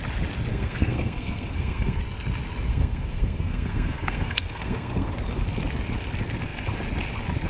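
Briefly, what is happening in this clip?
Wind buffeting the action camera's microphone as a mountain bike rolls over a gravel dirt track, with tyre crunch and a few brief rattles from the bike.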